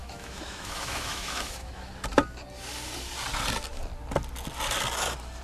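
Wooden screed board being dragged across loose sand in several scraping strokes, levelling the sand bed for a concrete sub-base, with two sharp knocks of the board about two and four seconds in.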